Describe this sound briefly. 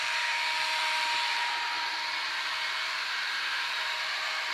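Handheld leaf blower running steadily: a motor whine over the rush of air.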